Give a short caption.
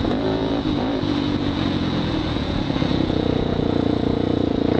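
Polaris Predator 500 sport ATV's single-cylinder four-stroke engine being ridden hard on a dirt track, its pitch rising and falling again and again with throttle and gear changes.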